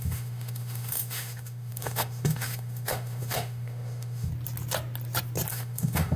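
Clear slime with foam beads being kneaded by hand in a metal bowl: irregular sharp pops and clicks over a steady low hum.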